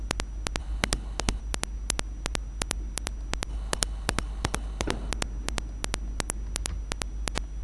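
Sharp computer-mouse clicks, about three a second, over a faint low hum.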